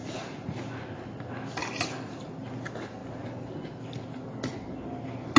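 Fingers picking food from a plate, with faint taps and small clinks against the plate and one sharper clink near the end.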